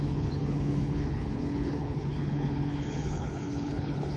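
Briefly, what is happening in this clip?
A steady low machine hum.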